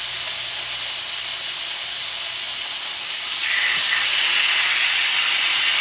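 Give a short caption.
Marinated jerk chicken sizzling on the hot plate of an electric contact grill, a steady hiss.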